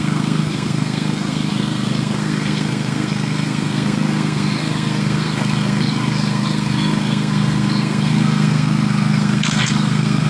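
Steady low hum of a generator engine running, with songbirds chirping faintly over it. A short, sharp sound comes about nine and a half seconds in.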